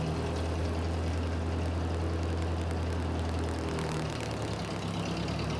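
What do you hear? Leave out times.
1957 Ford 841 tractor's four-cylinder engine running steadily at low speed as the tractor backs slowly out of the shed.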